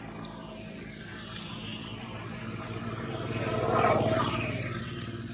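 A motor vehicle passing by: its engine and road noise grow louder to a peak about three and a half seconds in, then fade.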